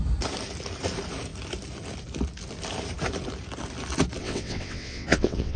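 Plastic bread bag crinkling and rustling as slices of bread are pulled out of it, with a couple of sharper handling knocks in the second half.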